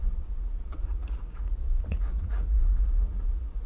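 A few faint, scattered clicks from a computer keyboard and mouse over a low steady hum; otherwise near silence.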